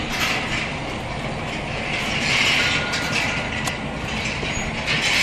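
Overhead chain conveyor of a hanging-basket frying line running, its chain and baskets clattering over a steady hiss. The hiss swells about every three seconds.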